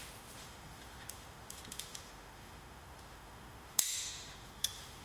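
Climbing hardware being handled: a few faint small clicks, then one sharp metallic click of a carabiner with a short ring about four seconds in.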